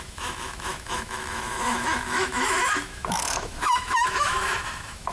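Nissan SR20DET four-cylinder engine being turned over, giving intermittent scraping and high squeals as it rotates, with a few sharp clicks. The engine has no compression, and this bad-sounding turnover is a sign that something inside it is wrong.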